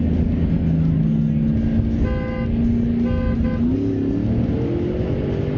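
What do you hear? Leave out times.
Two V8 pickups, a 2012 Chevy Silverado 5.3L on open exhaust and a Toyota Tundra 5.7L on a Borla cat-back, running side by side.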